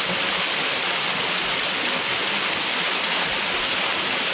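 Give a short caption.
Upper drop of Tip Toe Falls, a waterfall, with water pouring and splashing in a steady, unbroken rush.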